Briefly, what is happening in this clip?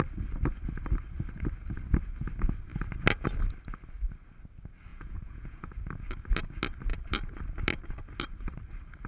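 Irregular clicks, rattles and scrapes from a GoPro riding on an Alaskan Malamute's back as the dog walks, over a low rumble of the camera jostling with her movement.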